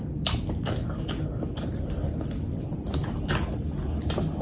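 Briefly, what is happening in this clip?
Close-up eating sounds: a person biting and chewing a fried pork chop, with scattered short crunches and wet mouth smacks. The clicks are irregular, a few of them louder.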